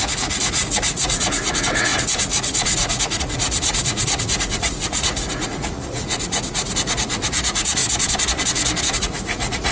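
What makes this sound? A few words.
felt-tip pen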